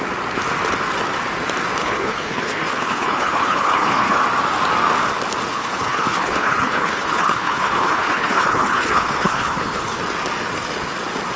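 Small wood fire crackling faintly now and then in a stainless steel fire grill, with one sharper pop late on. Behind it a steady hiss of wind and surf swells and eases every few seconds.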